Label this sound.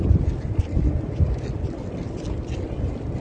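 wind noise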